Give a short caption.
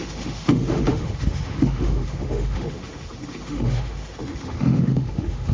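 Water rushing and splashing along the hull of an RS300 sailing dinghy under way, with wind buffeting the microphone.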